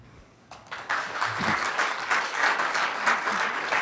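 Audience applauding, the clapping starting about a second in after a brief near-silence and continuing steadily.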